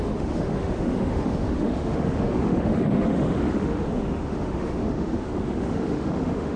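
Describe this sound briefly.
Continuous deep rushing roar of a nuclear explosion's rumble and blast wind.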